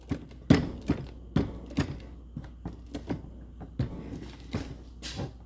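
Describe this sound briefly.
IBOSAD GC-1 manual hydraulic copper press tool being pumped by hand, its pump mechanism clicking and knocking with each stroke as the jaws close on a copper press coupling.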